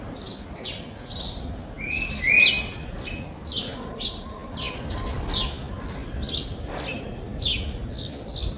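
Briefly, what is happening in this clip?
Birds chirping in the background: many short, high chirps overlapping throughout.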